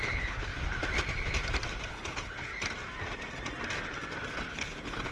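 Roller coaster train running along its track: a steady heavy rumble with rapid clattering clicks.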